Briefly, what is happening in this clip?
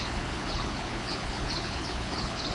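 Steady open-air background noise with small birds chirping over and over.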